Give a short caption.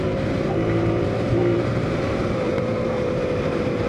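Motorcycle engine running steadily while riding, over a constant rush of wind and road noise.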